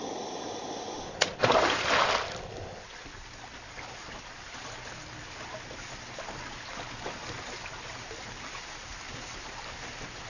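River water trickling and lapping steadily, with a sharp click and then a short splash about two seconds in.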